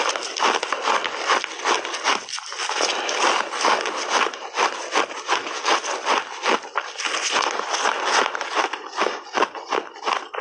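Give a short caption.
Crunchy shaved ice being chewed in big mouthfuls: a dense run of crisp cracks and crackles, with short pauses between bites.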